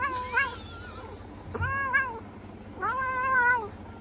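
A grey tabby cat meowing in long, drawn-out calls, three of them, each call arching up and then down in pitch.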